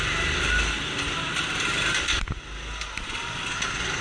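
Small Honda go-kart engines running as the kart moves off from the pit lane, a steady rumbling noise. A cluster of sharp clicks comes about halfway through.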